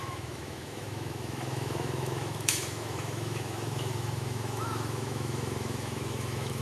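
Steady low hum of a distant motor running, with one sharp click a little under three seconds in.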